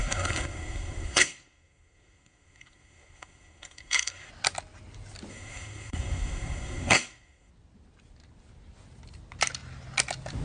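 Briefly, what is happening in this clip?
Three shots from a Hatsan 135 .30-calibre break-barrel air rifle, each a single sharp crack.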